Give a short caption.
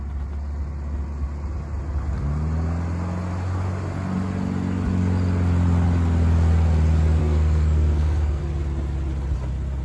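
1967 GAZ-69's four-cylinder side-valve engine running under load off-road, its pitch rising and falling with the throttle.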